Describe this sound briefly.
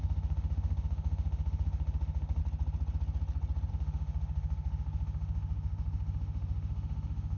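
1992 BMW R80GS's air-cooled flat-twin boxer engine idling steadily.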